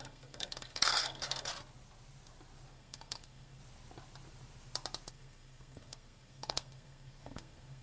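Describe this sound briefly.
Long fingernails tapping on a plastic shaker bottle in sharp, irregular clicks of varying loudness.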